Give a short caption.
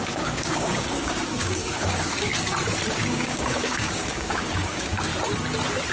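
Shallow stream trickling over rocks, with irregular small splashes as a golden retriever puppy is rinsed by hand in the water.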